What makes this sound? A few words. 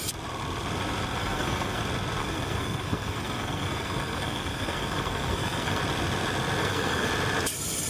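A/C compressor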